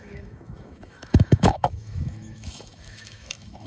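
A quick run of four or five sharp knocks and rustles about one and a half seconds in: handling noise as the camera is moved and lowered close to the ground through dry grass and leaf litter. A few fainter knocks follow.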